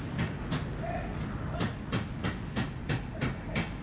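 Ratchet wrench clicking in an even rhythm, about three clicks a second, as it works a rear brake caliper bolt, over a steady low background rumble.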